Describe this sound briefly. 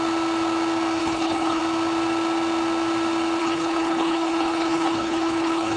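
Paint stripper heat gun running steadily, its fan motor giving a constant whine over the rush of air, while it heats a GPU on a laptop motherboard to reflow the chip's solder.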